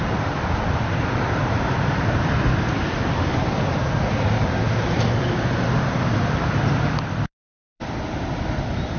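Steady road traffic and the low rumble of car and pickup engines at a busy gas station. The sound cuts out for about half a second near the end, then returns much the same.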